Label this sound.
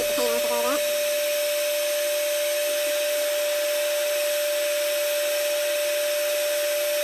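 heat gun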